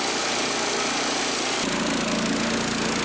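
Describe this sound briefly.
Small engine of a portable band sawmill running steadily under load while the band blade saws through a log.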